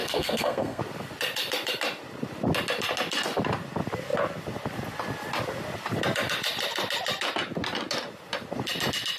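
Quick runs of sharp tapping or clicking, about ten a second, in five short bursts with pauses between.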